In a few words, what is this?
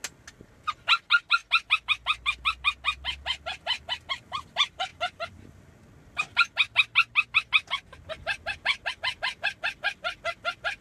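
dog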